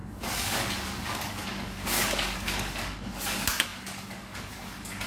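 Plastic parts of a Canon imageRUNNER ADVANCE C5235i copier's paper feed roller assembly being handled and pushed into place, with scraping and rattling and a sharp click about three and a half seconds in and another near the end as the parts snap home.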